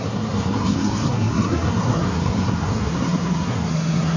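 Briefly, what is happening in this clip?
A motor engine running steadily.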